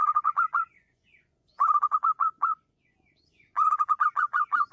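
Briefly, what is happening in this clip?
Zebra dove (perkutut) cooing.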